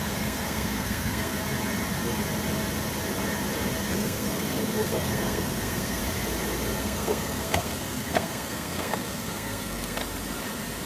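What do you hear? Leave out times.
Steady hiss of compressed air flowing through a refill hose into an MDI air car's tank.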